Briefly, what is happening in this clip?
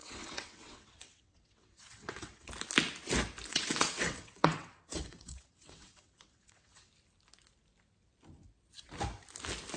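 Thick clay slime being squeezed, poked, kneaded and stretched by hand, giving sticky crackling and squishing sounds.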